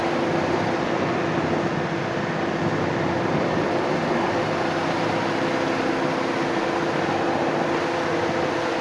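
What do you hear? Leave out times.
High-pressure water spraying from the spinning nozzles of a rotating underbody car-wash head against the car's underside and the tiled floor: a steady hiss over a steady motor hum.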